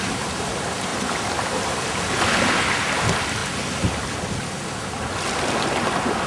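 Wind and water by the sea: a steady hiss that swells for about a second a little before halfway.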